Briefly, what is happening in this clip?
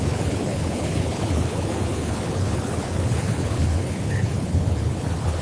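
Sea surf breaking and washing up the sand in a steady rush, with wind rumbling on the microphone.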